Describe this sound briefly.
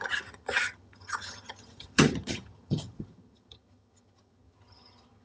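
Edges of a paper piece being inked with short, sharp rubbing strokes.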